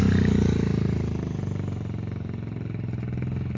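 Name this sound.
motorcycle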